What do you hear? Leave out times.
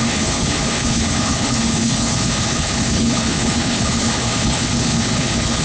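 Steady hum and rush of air from the ventilation running through a mobile paint spray booth, which draws spray-gun overspray and paint fumes out to a filter bank as paint is sprayed. It runs evenly with no breaks.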